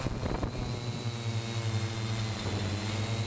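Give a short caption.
3DR Y6 coaxial hexacopter's electric motors and 15-inch propellers droning, heard from the GoPro on board, with a thin high whine over the top and the pitch shifting a little as the craft manoeuvres.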